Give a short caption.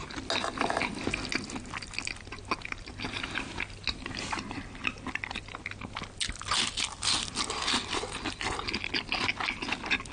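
Close-miked eating: crunching bites into crispy breaded chicken schnitzel and chewing.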